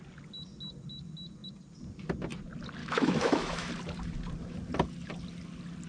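Water splashing at the boat's side about three seconds in as a landing net is dipped for a hooked redfish, over a steady low hum. A quick run of five short high beeps sounds about a second in, and there are a few light knocks.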